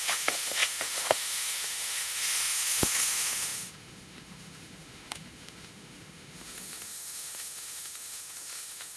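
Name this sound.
frying food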